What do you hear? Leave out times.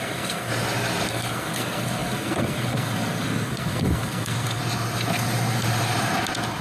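A car engine idles close by as a low, steady hum, with scattered sharp clicks.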